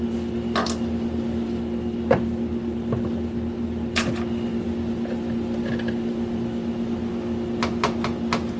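A few light clicks and taps of a measuring spoon and a cream carton being handled over a mixing bowl on a kitchen counter, with a quick cluster of clicks near the end, over a steady low hum.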